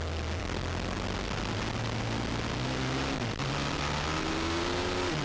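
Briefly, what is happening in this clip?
Pit bike's single-cylinder engine heard from a camera mounted on the racing bike, revs climbing and falling over and over as it accelerates and brakes through corners.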